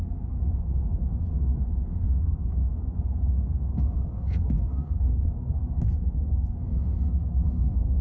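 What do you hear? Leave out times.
Low, steady road rumble inside a moving vehicle's cabin as its tyres run on wet pavement.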